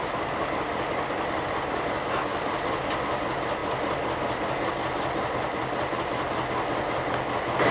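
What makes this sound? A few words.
locomotive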